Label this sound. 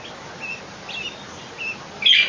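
lovebird chick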